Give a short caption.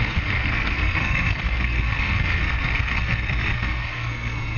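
Honda B16A four-cylinder VTEC engine heard through a side-exit exhaust (4-1 header, test pipe, resonator and SLP Loud Mouth muffler) while the CRX is driven.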